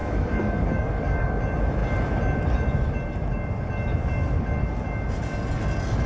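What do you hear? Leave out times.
Freight train of tank cars rolling slowly past close by.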